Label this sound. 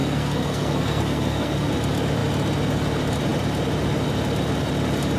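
aircraft engine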